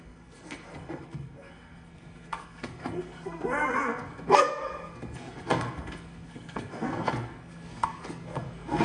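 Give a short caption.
Young Belgian Malinois barking and whining in excitement while being worked up by a decoy in a bite suit.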